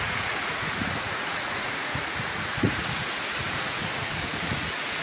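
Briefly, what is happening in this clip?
Steady rush of a waterfall pouring onto rock and into its plunge pool.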